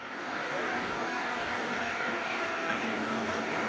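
Steady engine-like drone mixed with outdoor noise, fading in at the very start.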